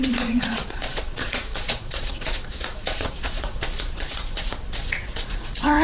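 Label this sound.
playing cards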